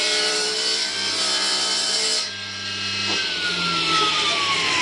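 Table saw cutting through a piece of wood over its running motor hum; the cut ends a little over two seconds in. About a second later the saw is switched off, and its whine falls steadily in pitch as the blade spins down.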